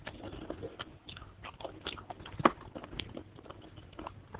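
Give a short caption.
Close-up chewing and biting of chicken feet and chicken head, with irregular small crunches of bone and cartilage and a few louder sharp crunches.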